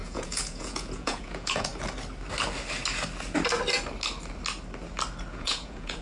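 Close-miked chewing of a grilled shrimp: a run of short wet clicks and crunches, a few each second. Near the end a metal fork clinks against the plate.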